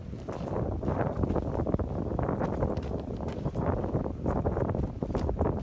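Wind buffeting the microphone in a loud low rumble, with footsteps on gravel-covered wooden steps going down a staircase.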